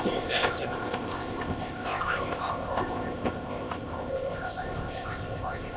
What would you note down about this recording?
beijing cityscape - one of several indoor clothing market - place maybe not located correctly -please inform me if so, project: social ambiences/ listen to the people - in & outdoor nearfield recordings